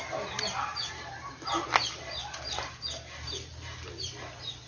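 Chickens clucking and peeping faintly, with short, high, falling peeps repeating two or three times a second. A single sharp click comes about two seconds in.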